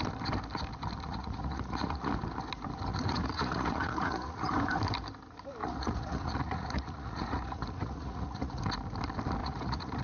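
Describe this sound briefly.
Mountain bike ridden over a rough dirt singletrack: constant rattling and knocking of the bike as it rolls over roots and rocks, with tyre noise on the dirt.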